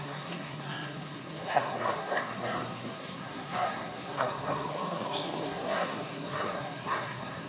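Tennis ball struck back and forth with rackets in a rally on an outdoor hard court, a sharp hit about one and a half seconds in. Repeated short barking calls sound in the background through most of it.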